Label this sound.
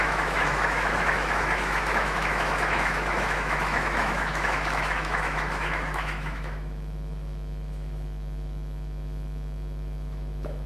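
audience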